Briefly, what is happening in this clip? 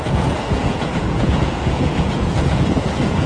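Keisei electric commuter trains at a station platform.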